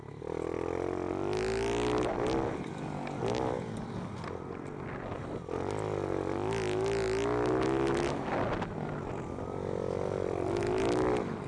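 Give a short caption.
Small four-stroke single-cylinder pit bike engine, heard from the rider's helmet, revving up and backing off again and again through the turns and jumps, with frequent knocks and wind rush on the microphone.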